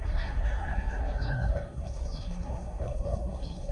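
A rooster crowing: one long crow that falls slightly in pitch over about two seconds, and another starting near the end, over a steady low rumble.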